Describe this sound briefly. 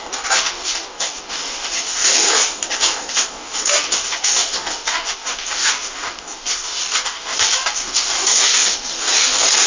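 A puppy squirming and rolling about on the carpet in a dog coat it doesn't like.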